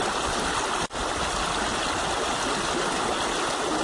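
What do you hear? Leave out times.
River water rushing and splashing steadily over stones.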